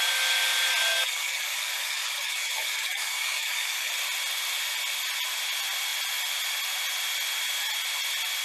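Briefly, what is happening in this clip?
Metal lathe cutting: a parting blade feeds into a spinning workpiece with a steady high-pitched whine.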